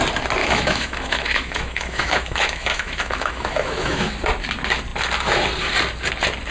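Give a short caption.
Masking tape being peeled off the edges of a watercolour painting and crumpled into a ball: an irregular, crackling rustle of tape and paper.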